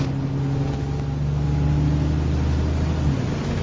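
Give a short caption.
Alexander Dennis Enviro400 double-decker bus under way, heard from inside the lower deck.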